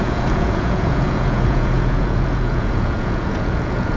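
Steady riding noise from an electric bike moving along a street: tyre and wind rush with a low hum.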